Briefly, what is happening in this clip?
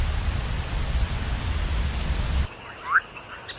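Outdoor nature ambience.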